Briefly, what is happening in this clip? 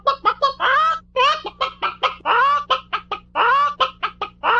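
Chicken clucking.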